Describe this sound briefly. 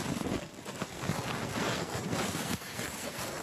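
Loud, continuous rustling and rubbing of fabric, like clothing or bedding scraping against a body-worn microphone, starting abruptly.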